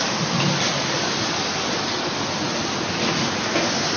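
Steady wind noise, an even hiss with no distinct events.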